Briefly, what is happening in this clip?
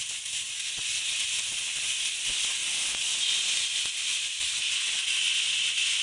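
Ginger sautéing in hot oil in a stainless steel pot, a crackling sizzle with scattered clicks.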